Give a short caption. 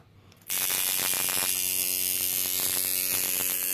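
Coil tattoo machine buzzing steadily as its needle inks the skin. It stops and restarts several times, with short pauses between runs.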